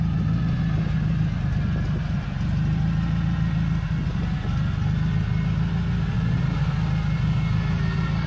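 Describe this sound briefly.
Off-road 4x4 engine running steadily at low revs.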